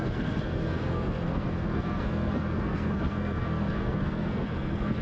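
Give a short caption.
Snowmobile engine running steadily under load as the machine climbs a snowy slope, heard from the rider's seat.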